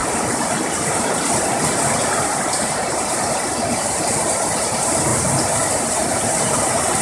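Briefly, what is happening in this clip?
Heavy rain pouring down as a steady hiss, with water running off a roof edge and splashing onto the ground.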